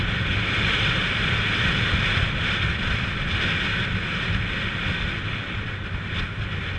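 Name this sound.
scooter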